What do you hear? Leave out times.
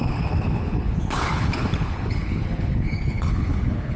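Badminton rally.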